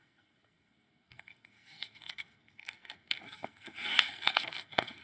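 Pages of a picture book being turned: paper rustling and crinkling, starting about a second in, with the loudest rustles around three and a half and four and a half seconds in.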